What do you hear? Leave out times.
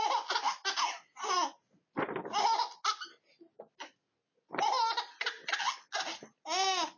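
A three-month-old baby laughing hard: about six high-pitched bursts of belly laughter, each a quick run of repeated laughs, with short breaks between them.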